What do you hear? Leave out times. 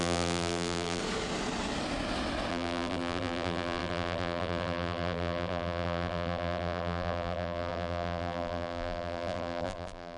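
Lufthansa Boeing 747-8's four GEnx turbofan engines on landing approach.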